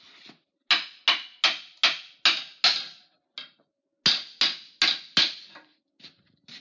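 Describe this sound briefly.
Mallet blows driving a wooden tomahawk handle up into the eye of the head.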